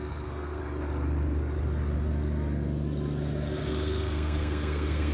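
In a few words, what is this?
tractor engine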